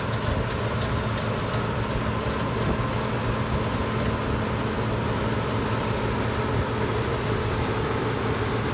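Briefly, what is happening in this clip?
John Deere 9400 combine harvesting oats: a steady diesel engine and threshing drone that grows gradually louder as the machine draws near.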